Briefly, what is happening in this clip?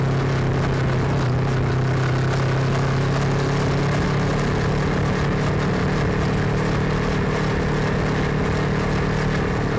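Kawasaki Ninja 250 FI parallel-twin engine through an aftermarket Yoshimura carbon-fibre exhaust, heard close to the muffler while riding.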